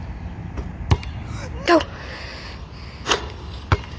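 A basketball striking the hoop and bouncing on an asphalt court: one sharp knock about a second in, the loudest, then two more bounces near the end.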